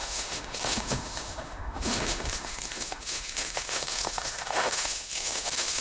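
Trading-card box packaging crinkling and rustling in irregular crackles as it is handled, with a louder burst near the end.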